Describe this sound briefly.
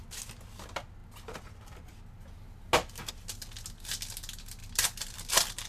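Panini Revolution trading-card box being opened and its foil card packs handled: tearing cardboard and crinkling foil wrappers in irregular crackles.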